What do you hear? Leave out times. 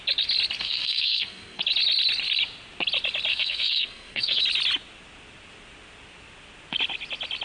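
Young black storks' begging calls at the nest.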